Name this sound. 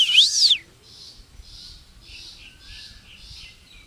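parakeet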